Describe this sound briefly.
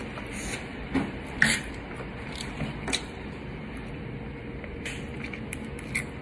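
Close-miked mouth eating sounds: irregular wet clicks, smacks and crunches of chewing and nibbling chicken feet, over a steady low background rumble.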